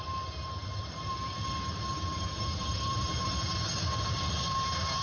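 Twin CFM LEAP-1A turbofans of an Airbus A320neo running as the airliner moves onto the runway: a steady high whine over a low rumble, with a hiss that grows and the whole sound getting louder throughout.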